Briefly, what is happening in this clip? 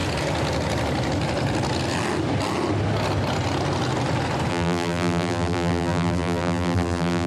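Demolition derby car engines running loud and rough, idling and revving unevenly as the cars roll out one after another.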